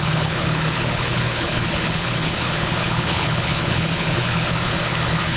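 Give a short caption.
Shop vacuum running steadily, its nozzle drawing metal chips off a brake rotor, over the hum of a JMD-15 mill/drill's motor.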